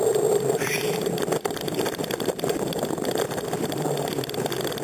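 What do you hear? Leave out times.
Steady riding noise picked up by a camera mounted on a bicycle's handlebars: the wind and rolling of the ride.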